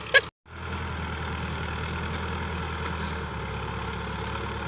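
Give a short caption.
Iseki tractor engine running steadily as it pulls a disc harrow through soil.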